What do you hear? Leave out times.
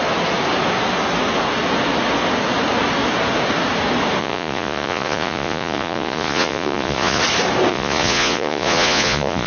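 Steady rush of flowing floodwater mixed with wind buffeting the microphone.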